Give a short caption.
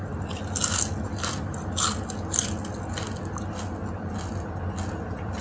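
A person chewing and taking crunchy bites of dried fish.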